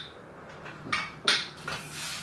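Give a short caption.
An 8020 aluminum extrusion rail being handled against a plywood wall: a run of knocks and short scrapes.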